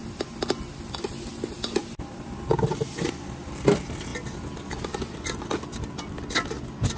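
A spatula clicking and scraping against a non-stick pot as raw chicken pieces are dropped in and stirred through the spices, with many irregular knocks that grow busier partway through.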